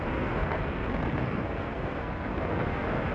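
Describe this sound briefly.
Steady wind rush on the microphone of a Honda CB500F motorcycle cruising at highway speed, with its engine and tyre noise underneath.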